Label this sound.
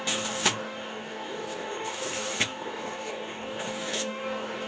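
rubbing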